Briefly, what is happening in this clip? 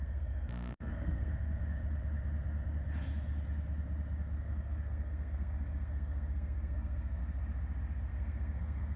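Diesel locomotive engine running steadily, a loud low rumble with a fast, even pulse.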